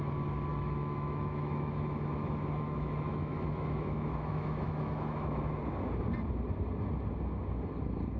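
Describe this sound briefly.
Small motorcycle's engine running while riding, with rushing wind and road noise.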